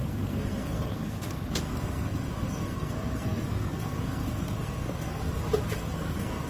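Steady low rumble of outdoor background noise, with a few faint clicks and one sharper tap about five and a half seconds in.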